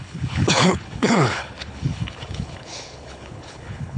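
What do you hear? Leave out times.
Footsteps and rustling on a straw-mulched earth path, going away and coming back, with scattered knocks.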